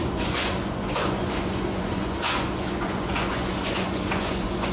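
A handful of faint, irregular light clicks and taps, the clearest about two and a half seconds in, over a steady low hum.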